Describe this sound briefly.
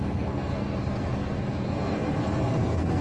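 Caterpillar C13 ACERT diesel engine of a NABI 40-foot transit bus, heard from the rear seats.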